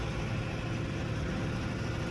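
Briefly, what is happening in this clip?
Tow truck engine running steadily while its crane holds a car above the flatbed.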